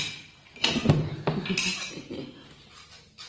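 Metal spoons clinking and scraping against a metal bowl of shredded green mango salad, several separate clatters with a short metallic ring.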